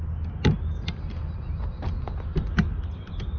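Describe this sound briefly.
Handling noise: irregular light clicks and taps.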